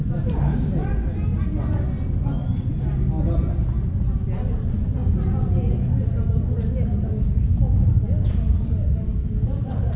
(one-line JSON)
{"title": "Reszel, Poland, in the castle yard", "date": "2014-08-12 12:20:00", "description": "ambience of castle yard disturbed by plane", "latitude": "54.05", "longitude": "21.15", "altitude": "118", "timezone": "Europe/Warsaw"}